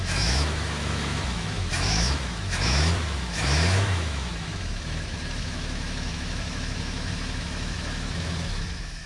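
1951 Studebaker Champion's flathead six running through a makeshift exhaust with a Corolla muffler. The throttle is blipped in four quick revs, then the engine settles to a steady idle, just raised to stop it surging. The engine sound stops just before the end.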